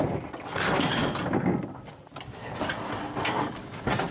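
A large scrap appliance being shoved across a wooden trailer deck: irregular scraping, knocks and clunks of metal on wood.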